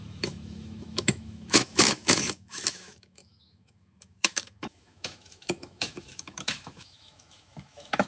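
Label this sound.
hand tools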